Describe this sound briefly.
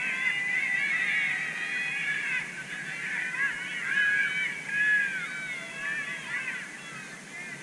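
A flock of birds calling: many short, overlapping calls that rise and fall in pitch, continuing without a break.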